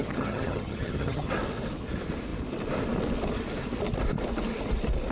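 Mountain bike rolling fast down a dirt singletrack: steady low rumble of tyres and air over the camera's microphone, with the bike rattling and a few sharp knocks over bumps, the loudest about four and a half seconds in.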